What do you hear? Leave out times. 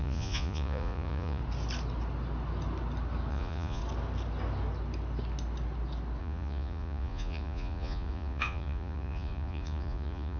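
A person eating instant noodles with chopsticks, making close mouth sounds of slurping and chewing. Scattered short clicks and smacks are heard.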